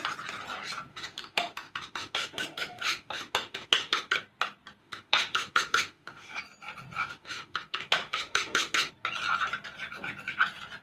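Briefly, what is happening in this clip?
A metal spoon stirring thick blue glue in a bowl, scraping the bowl in quick, regular strokes with a few short pauses.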